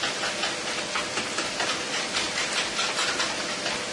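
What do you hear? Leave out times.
Whisk beating an egg, sour cream and milk mixture in a plastic bowl: quick, irregular clicks and scrapes against the bowl, over a steady sizzle of onions, leek and diced ham frying in a pan.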